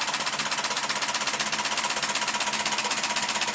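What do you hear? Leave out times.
Homemade four-piston solenoid engine (rare-earth magnet pistons, camshaft and tappet-operated contacts) running fast, making a rapid, even clatter of clicks. The generator load has been disconnected, so the engine is free-running.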